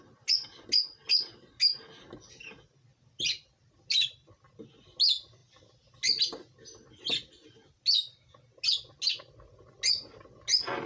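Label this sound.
bird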